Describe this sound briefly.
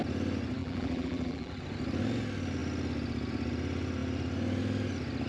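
KTM 1190 Adventure's V-twin engine running under throttle as the heavy bike ploughs through deep, powdery sand.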